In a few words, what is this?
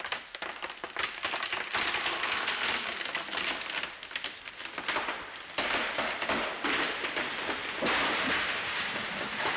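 thunderstorm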